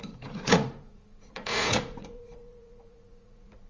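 A cassette tape clacks down into the well of a top-loading cassette deck with one sharp click, then the deck's hinged cassette lid is pushed shut with a short scraping clatter about two seconds in.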